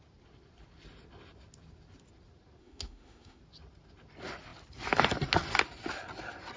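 Handling noise of small plastic pieces: a single click about two and a half seconds in, then a couple of seconds of rapid clicking and rustling near the end.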